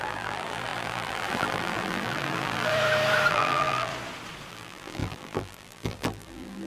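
An SUV drives in and skids to a stop, its tyres squealing over the engine noise for about five seconds. A few sharp clicks and knocks follow, as the car door opens.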